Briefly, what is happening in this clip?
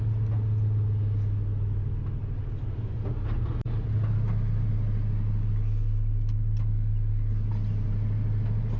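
Heavy delivery truck's engine running steadily as the truck pulls forward and straightens out.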